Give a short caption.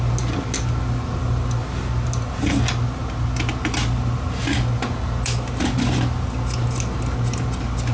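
Small clicks and taps of a screwdriver, screws and plastic and metal parts handled while a camcorder is taken apart, over a steady low hum.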